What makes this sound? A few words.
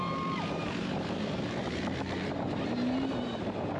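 motorcycle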